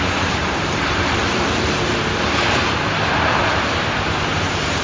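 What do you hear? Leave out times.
Storm waves breaking against a rock breakwater.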